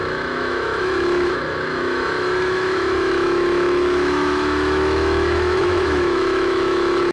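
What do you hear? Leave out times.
Classic Mopar car's engine, heard from the car itself.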